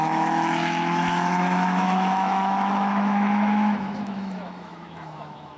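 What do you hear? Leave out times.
A Peugeot 106 rally car's engine at high revs, accelerating hard and climbing in pitch as it passes.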